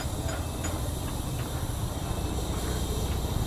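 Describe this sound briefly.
Compressed air hissing steadily as an air-hose chuck fills a motorcycle's flat tubeless rear tyre through its valve.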